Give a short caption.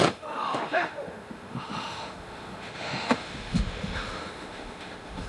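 A wrestler's body slammed down onto plywood boards.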